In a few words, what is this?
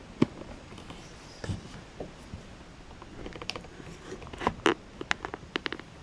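handling clicks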